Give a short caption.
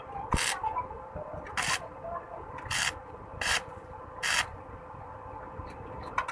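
Stick-welding electrode being struck against sheet steel to start the arc.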